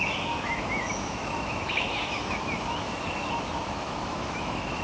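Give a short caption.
Birds chirping and calling in short notes that slide up and down, many in quick succession, over a steady low background hiss.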